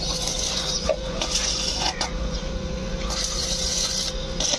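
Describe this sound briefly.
Stick (arc) welding on a steel pipe frame.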